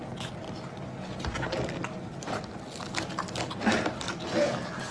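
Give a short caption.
Shell of a large raw spiny lobster creaking and cracking as it is twisted and pulled apart by hand, head from tail, with scattered sharp clicks and crackles.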